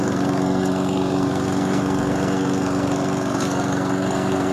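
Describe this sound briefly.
Einhell self-propelled petrol rotary lawn mower running steadily as it drives across the grass on its repaired drive wheels.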